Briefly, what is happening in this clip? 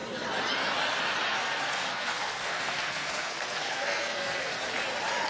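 Studio audience laughing and applauding.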